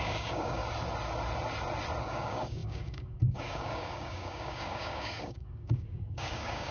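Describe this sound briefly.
Airbrush spraying paint: a steady hiss of air and paint, stopping for brief moments when the spray is let off.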